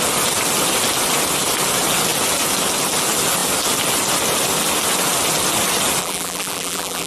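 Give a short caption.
Steady rain falling.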